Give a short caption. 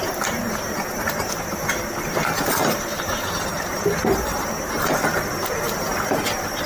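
Wooden spatula clicking, knocking and scraping in a metal pot while masala paste and chicken pieces are stirred.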